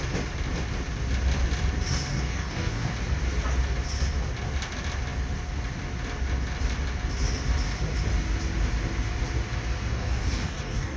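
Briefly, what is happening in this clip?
Passenger train running along the track, heard from inside the carriage: a steady low rumble of wheels on rail with occasional short clicks.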